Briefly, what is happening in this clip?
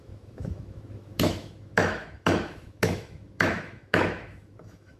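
Meat cleaver chopping pork bones on a thick round wooden chopping block.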